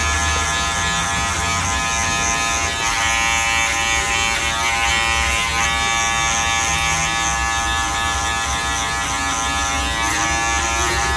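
Electric hair clipper with a guard comb attached, running steadily as it cuts hair at the sides of the head: a constant buzzing hum with many overtones.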